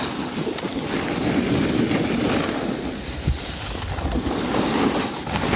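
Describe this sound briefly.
Wind rushing over the microphone and skis sliding and scraping on packed snow during a downhill run.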